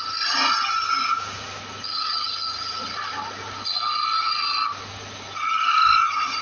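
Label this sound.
wood lathe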